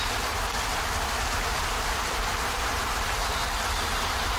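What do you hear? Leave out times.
Steady rain falling, an even hiss.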